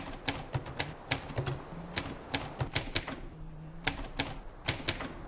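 Manual typewriter keys striking in an uneven run of sharp clacks, about three to four a second, with a short pause a little after three and a half seconds in.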